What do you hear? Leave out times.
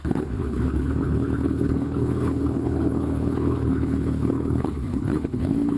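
Kawasaki Z1000 inline-four running very loud through an exhaust with its dB-killer baffle removed.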